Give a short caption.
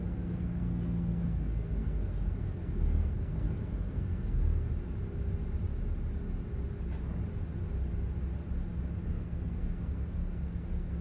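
Cabin sound of an Alexander Dennis double-decker bus.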